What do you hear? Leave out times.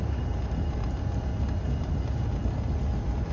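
Cabin noise of a CRJ-700 regional jet on its takeoff roll: a loud, steady, deep rumble from its rear-mounted GE CF34 turbofans at takeoff thrust and the wheels on the runway.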